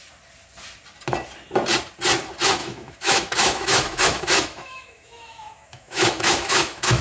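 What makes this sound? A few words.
box grater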